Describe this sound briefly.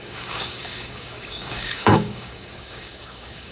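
Outdoor ambience with insects chirping.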